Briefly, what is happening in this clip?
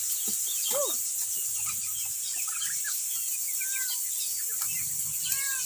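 Domestic poultry calling: many short, faint chirps and a few louder clucking calls.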